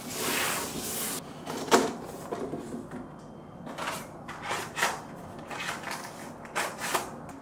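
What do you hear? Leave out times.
Woven seagrass storage baskets being handled on a table: light knocks as baskets and lids are set down and moved.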